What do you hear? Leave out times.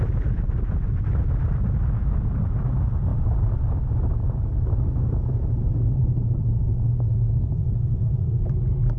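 Wind buffeting the microphone of a bike-mounted camera while riding, a steady low rumble.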